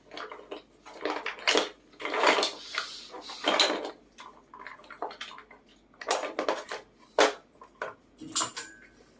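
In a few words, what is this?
wooden blocks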